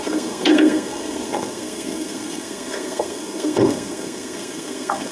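A few light clicks and knocks of Jerusalem artichoke slices being pushed into place in a frying pan. Two louder ones come just under half a second in and about three and a half seconds in, with fainter clicks between.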